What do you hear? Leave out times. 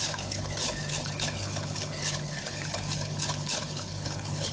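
Wire whisk beating eggs in a ceramic bowl.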